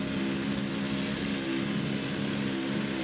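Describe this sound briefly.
Twin-turbocharged engine of a modified pulling tractor running at full throttle under load. The turbo whine is high and rises slowly in pitch throughout.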